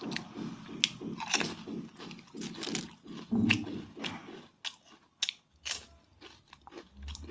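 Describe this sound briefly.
Potato chips being bitten and chewed.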